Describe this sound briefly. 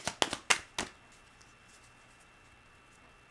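A deck of tarot cards being hand-shuffled.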